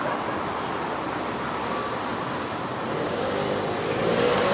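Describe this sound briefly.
City traffic: a steady wash of car noise that swells gradually as vehicles pass.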